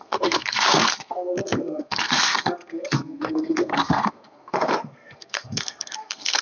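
Foil wrappers of Upper Deck Ice hockey card packs crinkling and rustling in short bursts as packs are pulled from their boxes and set down in stacks, with a few light clicks of packs tapping on the table.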